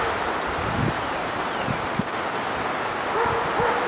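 A few faint, short dog vocalizations over a quiet background: one right at the start and a couple more near the end.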